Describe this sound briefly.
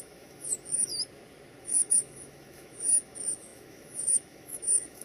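Northern cardinal nestlings begging for food.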